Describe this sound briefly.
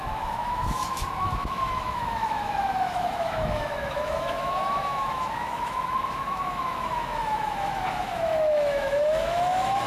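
Distant emergency-vehicle sirens on a slow wail.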